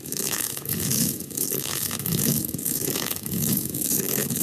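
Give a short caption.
Backs of fingernails scratching rapidly and continuously over an object's surface in a dense, scratchy rustle.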